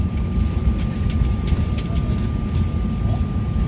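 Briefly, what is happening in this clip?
Cabin noise inside an Airbus A320 moving on the ground: a steady low rumble from the engines and undercarriage with a constant thin whine, and scattered light ticks and rattles.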